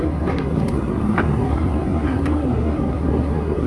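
JCB 3DX backhoe loader's four-cylinder diesel engine running steadily under load while the backhoe arm digs soil, with a few short sharp clicks and knocks.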